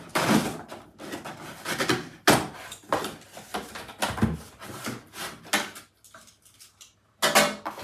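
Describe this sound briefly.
Cardboard shipping box being opened by hand: scissors cutting through packing tape, cardboard scraping and rustling, and the flaps pulled open, with scattered knocks of the box being handled.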